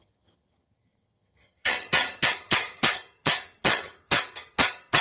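Hammer blows on steel, starting about two seconds in and going at about three a second, each with a short metallic ring: a blade being knocked into place on a steel farm implement.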